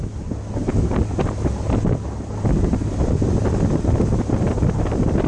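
Wind buffeting the microphone on a pontoon boat under way, in uneven gusts, over the low steady hum of the boat's motor.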